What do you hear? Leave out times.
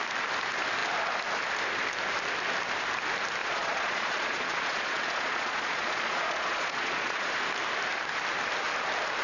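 Large audience applauding in a long, steady ovation of dense clapping that does not let up.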